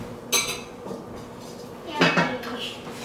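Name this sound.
dishes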